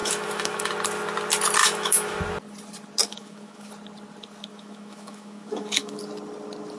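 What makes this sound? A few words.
sewing machine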